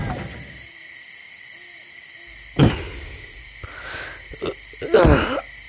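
Compact Ford sedan's engine running, then dying away about half a second in, leaving crickets chirping steadily. Car doors are then opened and shut with three sharp knocks: one about two and a half seconds in and two close together near the end.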